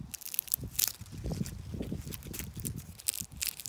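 A dry, papery honesty (Lunaria annua) seed pod rubbed between finger and thumb, giving a run of irregular crackles and rustles. The papery crackle is the sign that the pod is ripe and its seeds are ready to collect.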